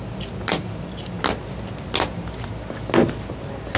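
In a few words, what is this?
trading cards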